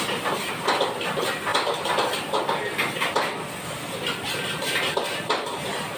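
Commercial kitchen clatter: pots, pans and utensils knocking repeatedly over a steady background noise.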